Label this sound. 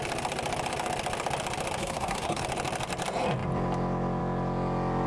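impact wrench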